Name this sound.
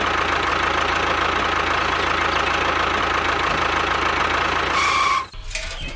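engine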